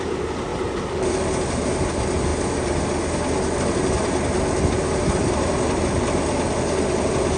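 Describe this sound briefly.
Tractor engine steadily driving a Kamdhenu thresher during chickpea threshing: a steady mechanical hum with a strong low drone.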